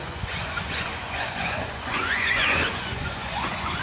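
Radio-controlled truggies racing on a dirt track: the whine of their motors rises and falls in pitch as they accelerate and brake, and is loudest about halfway through.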